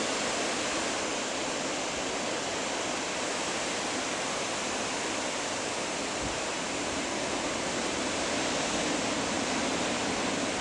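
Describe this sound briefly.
Ocean surf: a steady rush of breaking waves and whitewater that swells slightly now and then.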